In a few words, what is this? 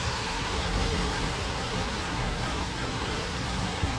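waterfall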